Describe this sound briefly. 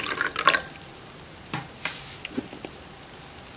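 Red wine poured from a bottle into a cut-glass goblet.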